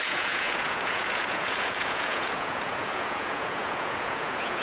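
An Egyptian mongoose moving through dry leaf litter: a crackling rustle with small clicks that fades out about two and a half seconds in, leaving a steady hiss.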